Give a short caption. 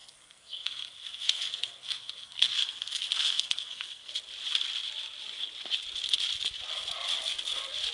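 Miniature schnauzer puppy rummaging in a potted palm, rustling the fronds and scraping on gravel.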